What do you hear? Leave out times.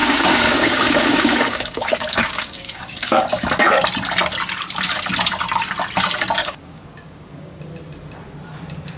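Kitchen tap running hard into a pan of prawns in a steel sink, with a hand swishing the prawns to wash them and irregular splashes and knocks.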